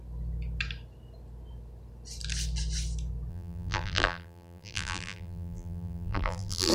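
Handling noise: a string of short plastic rustles and clicks as hands work at food packaging and then grab and move the recording phone, the loudest clunk near the end, over a steady low hum.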